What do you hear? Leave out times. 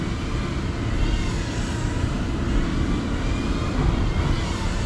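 Cinewhoop quadcopter's brushless motors and ducted propellers whining, several tones wavering up and down in pitch as the throttle changes, over a steady low rumble.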